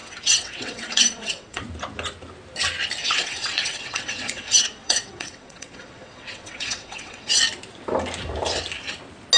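Chopped herbs and spices being mixed by hand in a glass bowl, with soft, scattered squishing and scraping. Near the end a metal spoon clatters against the glass bowl with a short, bright ring.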